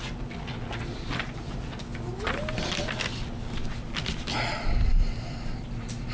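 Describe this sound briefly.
Footsteps and small clicks and rustles in a quiet, hushed room as a person walks up to a podium.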